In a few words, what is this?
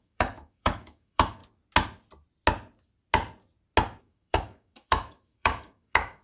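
adze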